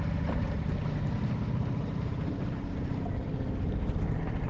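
Boat motor running steadily as the boat moves along, a low, even hum.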